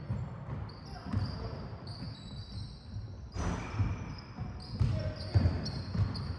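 Basketball dribbled and bouncing on the court during play: repeated low thuds at uneven spacing, mixed with players' and spectators' voices.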